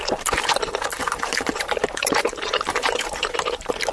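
Close-miked wet chewing and mouth sounds of a person eating, sped up to three times normal speed: a fast, continuous run of short smacks and clicks.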